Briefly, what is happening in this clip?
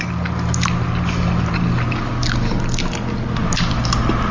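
Stainless fork and spoon clicking and scraping on a ceramic plate, with chewing between the clinks, over a steady low hum.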